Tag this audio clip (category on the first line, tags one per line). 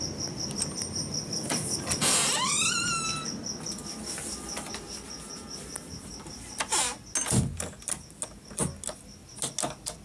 Sound effects > Objects / House appliances
Creak
Door
Keys